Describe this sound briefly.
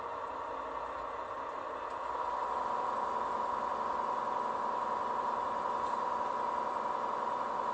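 Semi-truck diesel engine idling just after start-up, heard from inside the cab, with a steady high hum.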